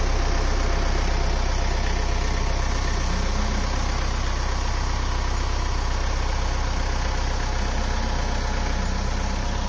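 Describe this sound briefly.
RK compact tractor's diesel engine idling steadily.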